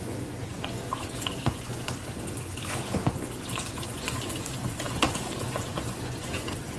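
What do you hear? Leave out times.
A metal spoon stirring a thick, wet rehydrated Huel Hot & Savoury meal in a pot, clicking and scraping against the pot's sides.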